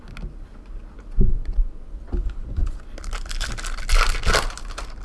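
Foil trading-card pack wrapper torn open and crinkled in the hands, a dense crackle of about a second and a half starting near three seconds in. A single low thump comes about one and a half seconds in.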